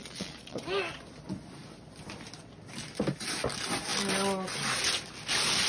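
Cardboard box flaps being pulled open and newspaper packing rustled and crumpled, with two sharp knocks a little after three seconds in and the loudest crinkling near the end. Short vocal sounds break in between.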